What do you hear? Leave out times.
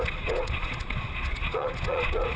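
A dog barking.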